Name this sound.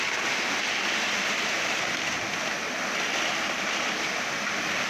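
concrete pour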